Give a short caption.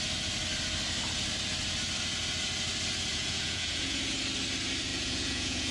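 An engine idling steadily.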